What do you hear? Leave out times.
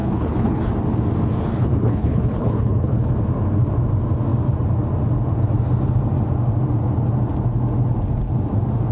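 Steady low road and engine noise of a moving car, heard from inside the cabin.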